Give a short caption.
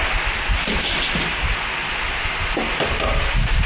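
Steel cleaver chopping small limes on a wooden cutting board: about five loud, irregularly spaced knocks as the blade goes through the fruit into the board, with softer taps and scrapes between.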